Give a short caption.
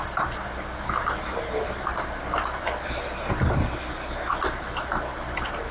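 Scattered clicks of a computer mouse.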